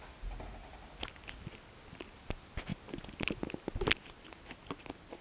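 Handling noise of a small keychain camera as it is picked up and turned: scattered clicks and rubbing of fingers and casing against its microphone, ending in a sharper knock about three and a half seconds in.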